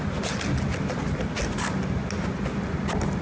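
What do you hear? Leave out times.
Scattered small clicks, knocks and scrapes of a telescopic pole and plastic mounting bracket being handled and fitted into a foam-lined aluminium carrying case.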